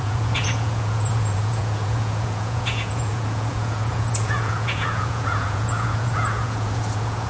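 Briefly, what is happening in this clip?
Wild birds calling.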